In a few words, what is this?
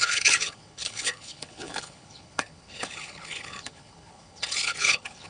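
ladle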